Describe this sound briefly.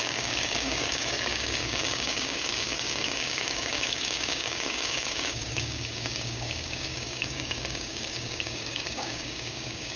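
Sliced onions sizzling in hot oil in a nonstick frying pan, with a spatula scraping and stirring now and then.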